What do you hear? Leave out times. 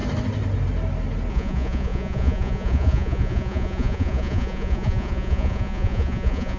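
Volvo B9TL double-decker bus's Volvo D9B 9.3-litre diesel engine running.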